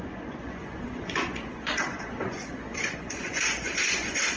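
Salt shaken from a small shaker into a blender jar: short rattling shakes, a few at first, then about four or five a second from about three and a half seconds in.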